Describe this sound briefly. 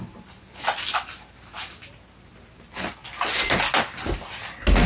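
Scattered knocks and thumps of someone moving about and handling things out of sight, with quiet gaps between them.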